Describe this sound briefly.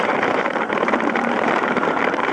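Yamaha Fazer YS250 motorcycle's single-cylinder engine running under way, heavily mixed with steady wind and road noise on the bike-mounted microphone.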